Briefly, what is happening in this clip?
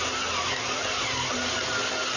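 Electric pepper grinder running.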